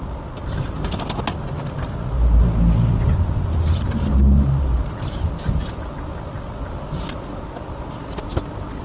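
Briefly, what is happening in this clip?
Foam board being cut and handled on a cutting mat: light scratching and scattered clicks from a craft knife and steel ruler.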